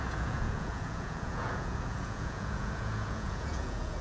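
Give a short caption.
Steady din of road traffic and a waiting crowd, with indistinct voices mixed in.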